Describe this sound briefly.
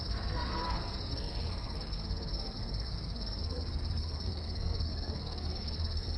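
Steady night chorus of crickets, an unbroken high-pitched trill.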